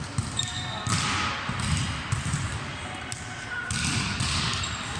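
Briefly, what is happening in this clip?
Volleyballs struck in forearm passes and bouncing on the sports-hall floor: irregular sharp thuds from several balls at once, echoing in a large gym.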